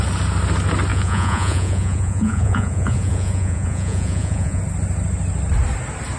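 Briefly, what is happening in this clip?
Wood-chip mulch poured from a plastic bucket, rustling as it spills out in short pours, with a few light knocks.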